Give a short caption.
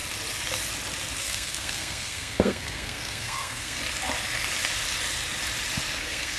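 Chicken thighs sizzling in hot canola oil in a cast iron skillet, the sizzle slowly growing louder as more pieces go into the pan. Short clicks and taps of metal tongs come now and then.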